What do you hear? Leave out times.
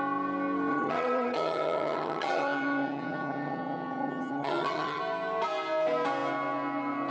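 Church bells of a five-bell ring in B, cast by Barigozzi, swung full circle on wheels by rope in the Ambrosian style.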